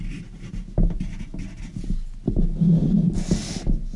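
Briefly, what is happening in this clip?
Pencil writing on lined notebook paper, with irregular knocks and low thumps from hands and paper moving close to the microphone over a steady low hum.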